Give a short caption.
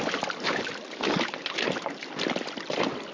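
Steady rush of a river, with a person's footsteps wading and splashing through the water.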